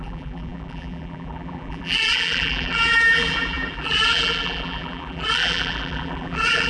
Na Košince, Liben, pedestrian passage
passage under the railroad
9 May, 14:11